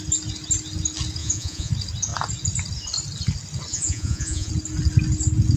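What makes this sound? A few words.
wildlife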